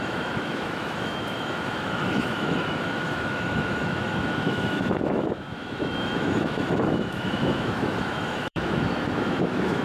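Steady city din heard from high above: a constant rumble of distant traffic with a thin steady high tone, swelling louder about five seconds in and again about seven seconds in. The sound drops out for an instant just before the end.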